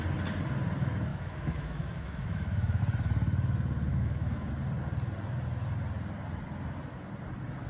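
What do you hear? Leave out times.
A motor vehicle passing.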